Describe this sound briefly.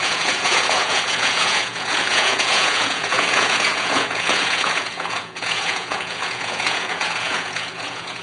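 Aluminium foil crinkling as it is folded and pressed down by hand over a baking dish. It is a continuous rustle full of small crackles.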